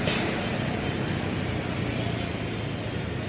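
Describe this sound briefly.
Low, steady rumble of a running vehicle engine, slowly easing off.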